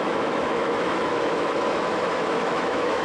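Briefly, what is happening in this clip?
Samstar 40 x 160 engine lathe running under power, spindle turning at about 600 RPM with the feed shaft engaged: a steady machine drone with a faint high whine.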